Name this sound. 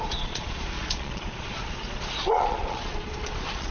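dog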